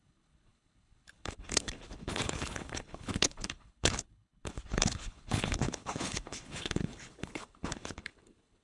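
Close-miked eating sounds of rice with red amaranth (lal shak) eaten by hand: dense wet crackling and squishing that starts about one and a half seconds in, with a brief pause around four seconds.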